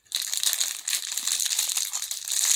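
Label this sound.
packaging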